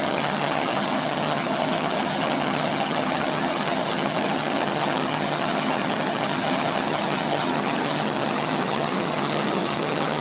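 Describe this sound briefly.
Water of the Tanew river flowing steadily over its low rock-ledge cascades (the 'szumy'), an even rushing with no breaks.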